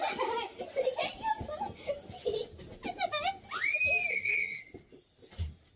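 Children laughing and shrieking, with a long high-pitched squeal that rises and then holds about three and a half seconds in. Dull thumps come from underneath, and a heavier thump lands just before the end.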